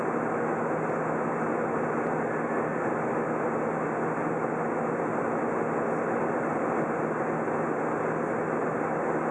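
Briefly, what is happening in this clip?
Steady cabin noise inside an Airbus A320 in flight: the engines' drone and the rush of air, heard from a window seat over the wing, with a constant low hum under it.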